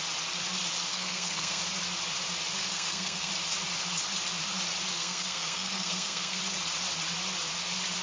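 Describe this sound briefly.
Steady rain falling, an even dense patter of drops that keeps the same level throughout.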